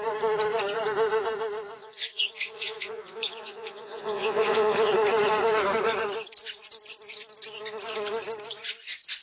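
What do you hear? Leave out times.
Fly buzzing, a wavering drone that swells and fades and cuts in and out several times, with quick clicks and ticks in the gaps.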